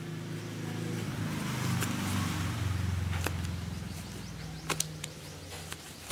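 A motor vehicle's engine running, a low steady hum that grows louder toward the middle and then fades, as if the vehicle is passing. A few sharp clicks come in the second half.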